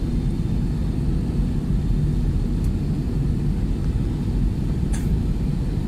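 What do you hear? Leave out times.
Airbus A320 cabin noise while taxiing: the engines and cabin air make a steady low rumble, with a faint steady high whine over it.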